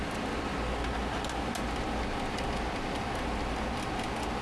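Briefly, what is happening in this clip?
Steady low room hum.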